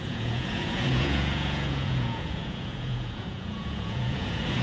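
Mahindra Bolero's three-cylinder mHawk diesel engine being revved from idle, rising and falling a couple of times. It picks up cleanly without cutting out, showing the stalling fault is cured.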